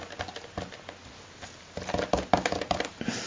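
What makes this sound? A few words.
dauber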